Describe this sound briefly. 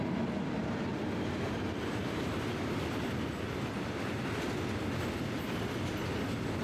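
Long freight train of tank and container wagons passing close, with a steady loud rumble and clatter of wheels on the rails.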